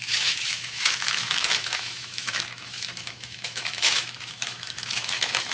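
Clear plastic bags of diamond-painting drills crinkling and crackling as they are handled, with a lighter spell about halfway through.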